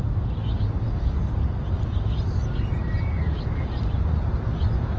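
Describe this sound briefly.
Birds calling.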